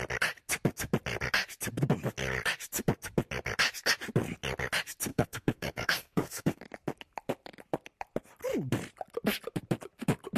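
Human beatboxer performing into a handheld microphone: a fast, irregular run of sharp mouth-percussion hits mixed with pitched vocal sounds that glide up and down in places.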